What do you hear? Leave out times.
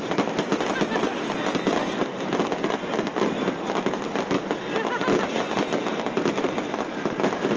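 Fireworks display going off without a break.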